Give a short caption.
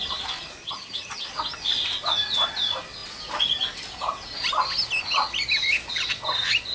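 Caged Javan myna (jalak kebo) calling: a varied, chattering run of chirps, clicks and squawks with short whistles, ending in a quick series of rising whistles.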